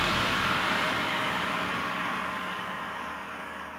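A dramatic whooshing noise swell from a TV serial's soundtrack, over a low steady drone, loudest at the start and fading away gradually.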